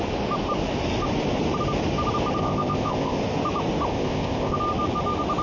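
Minelab Manticore metal detector giving a string of short high beeps at irregular intervals, some bending slightly in pitch, as it passes over buried targets, over steady surf and wind noise.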